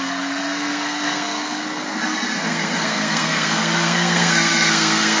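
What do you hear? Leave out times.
Small kei truck engine working hard under load in four-wheel drive on a steep muddy climb.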